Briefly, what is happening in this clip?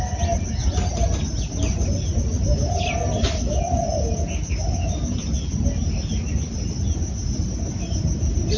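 Birds chirping in a dawn chorus: many short calls and chirps from several birds overlapping, over a steady high-pitched trill and a low background rumble.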